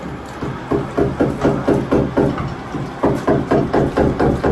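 Tigress lapping water from a metal bowl, a quick run of wet laps at about four to five a second, starting about half a second in.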